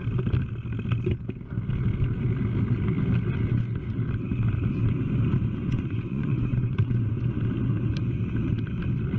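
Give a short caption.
Steady, loud rumble of wind buffeting and trail vibration picked up by an action camera riding on a mountain bike along dirt singletrack.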